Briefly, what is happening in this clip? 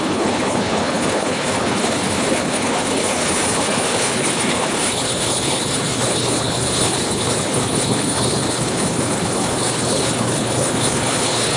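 Air ambulance helicopter running loud and steady: rotor and turbine noise with a high whine on top.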